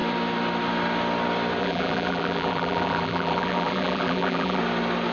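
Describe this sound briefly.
Red chilli powder grinding plant running: electric motors and a belt-driven grinder make a constant loud drone with several steady hum tones under a rushing noise.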